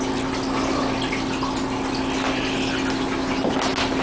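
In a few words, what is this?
cat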